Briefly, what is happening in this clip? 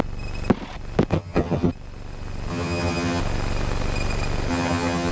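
Single-engine light aircraft's piston engine and propeller running at taxi, heard inside the cockpit.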